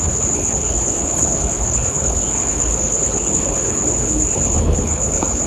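A steady high-pitched tone with a brief break about four and a half seconds in. Underneath it are a few faint light clicks of a steel spoon against the steel bowl and plate as batter is spooned onto bread.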